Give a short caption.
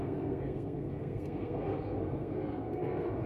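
A steady, low engine drone with a faint pitched hum in it.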